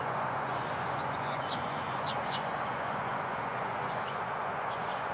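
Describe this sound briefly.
Many short, high bird chirps and calls over a steady rushing background noise, with a constant thin high tone throughout.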